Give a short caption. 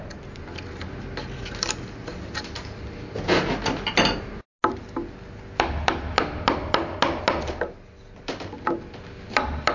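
A wooden mallet strikes the handle of a carving gouge, driving the blade into a wooden log. The sharp knocks come in quick runs of several strokes with short pauses between.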